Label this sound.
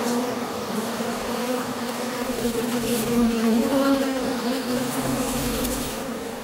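wasp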